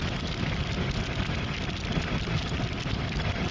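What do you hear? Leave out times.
Steady rush of wind over the microphone with the Yamaha MT-07 Tracer's 689 cc parallel-twin engine running under it at a constant motorway cruise, the engine still in its break-in stage.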